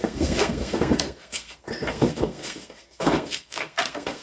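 Irregular rustling and scraping with light knocks, from hand work on parts in the engine bay.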